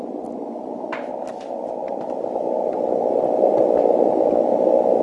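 Hiss-like static from a 160-meter amateur radio receiver's speaker, held to a narrow, muffled band, with a few faint ticks. It grows louder about one and a half to three and a half seconds in: common-mode noise picked up on the antenna rotator's control cable once its wire is connected.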